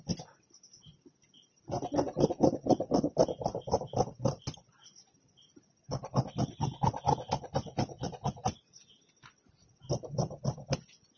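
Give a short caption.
Tailor's scissors cutting through two layers of folded blouse fabric.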